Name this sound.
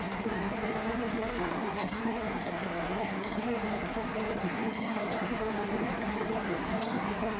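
finch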